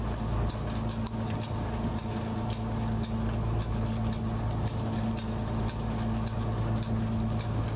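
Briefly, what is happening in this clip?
Fishing boat's engine running steadily, with a constant crackling hiss over it.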